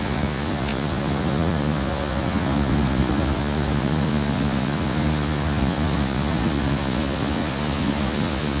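Insects chirping in the dark: short, high chirps about twice a second, irregularly spaced, over a steady background rush.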